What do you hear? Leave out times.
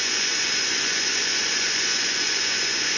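Rolls-Royce Spey turbofan engines of a Hawker Siddeley Nimrod running on the ground: a steady jet rush with a high turbine whine.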